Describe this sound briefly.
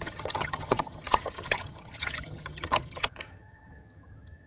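Dry mud shapes crumbling in a tub of water as hands squeeze and break them: irregular splashing and sloshing mixed with crackling as the dirt falls apart, with a few brief pauses.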